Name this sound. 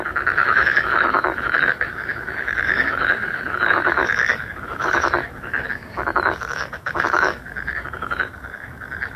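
frogs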